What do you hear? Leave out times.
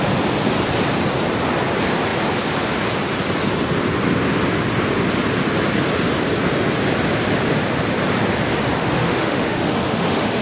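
Ocean surf breaking and washing ashore, heard as a loud, steady, even rush of noise with no single wave standing out.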